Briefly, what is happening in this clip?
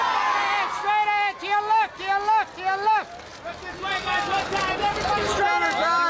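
Several voices shouting over one another, red-carpet photographers calling to the band.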